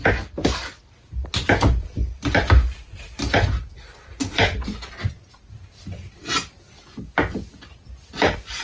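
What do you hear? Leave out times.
Irregular knocks, taps and rubbing, as of things being handled and moved about in a small room, with short quiet gaps between them.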